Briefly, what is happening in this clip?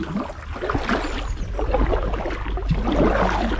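River water splashing and gurgling around a packraft in a stream of short, irregular splashes.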